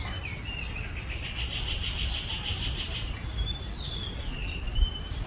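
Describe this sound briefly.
Wild birds calling and singing.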